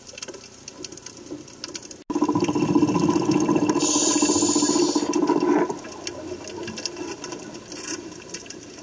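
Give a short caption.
Underwater recording.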